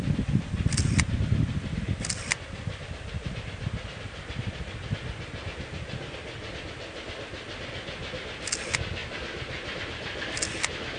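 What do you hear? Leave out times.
Narrow-gauge steam locomotive working slowly uphill toward the listener, its running sound growing steadily louder.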